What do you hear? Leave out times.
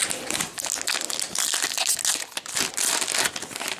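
Foil wrapper of a 2012 Bowman Chrome baseball card pack being torn open and crinkled by hand.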